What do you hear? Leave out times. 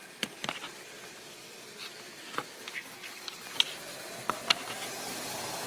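Model railway train running on the track. First there is a scatter of sharp clicks.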